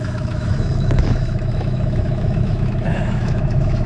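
Small boat's outboard motor running steadily at trolling speed, a low rumble with a constant pulsing whine, and a single sharp knock about a second in.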